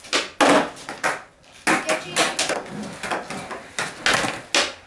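Skateboard popping and landing on a concrete floor during flatground tricks: a run of sharp wooden cracks and clatters of the deck and wheels hitting the ground, the loudest about half a second in and just before the end.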